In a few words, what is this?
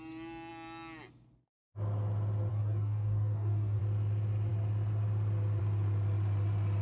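forage harvester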